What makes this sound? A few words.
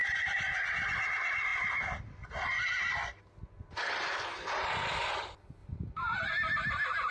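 horse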